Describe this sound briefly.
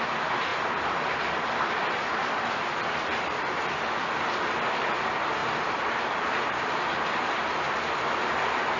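A steady, even hiss like rain, holding the same level throughout.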